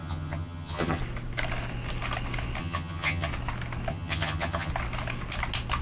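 Typing on a computer keyboard: a run of quick key clicks lasting about four seconds, starting a second or so in.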